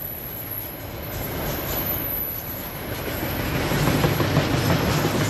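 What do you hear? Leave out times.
Long freight train's wagons rolling past with a steady rumble and the clickety-clack of wheels on the rails.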